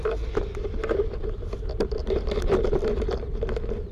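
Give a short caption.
Handling noise from a handheld camera being carried and set up: rubbing and rumbling against the microphone, with many small clicks and knocks.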